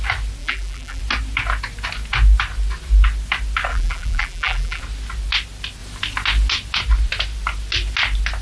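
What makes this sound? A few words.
clicks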